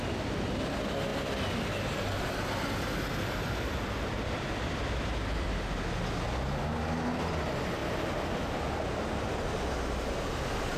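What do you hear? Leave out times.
City street traffic.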